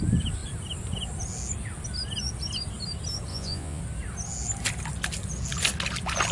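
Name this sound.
water splash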